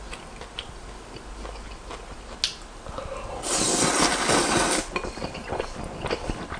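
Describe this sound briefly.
Thick instant ramen noodles slurped in two long, loud pulls.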